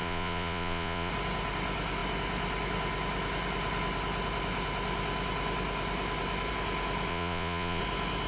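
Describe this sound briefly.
Diesel engine of a parked Scania P360 fire engine running steadily.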